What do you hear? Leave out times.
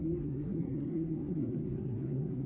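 Cabin noise inside a Boeing 737 airliner: the jet engines and the airflow over the fuselage make a steady low rumble at a window seat during the descent to land.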